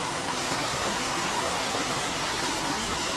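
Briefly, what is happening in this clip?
Creek water rushing and churning over rocks in a steady white-water run.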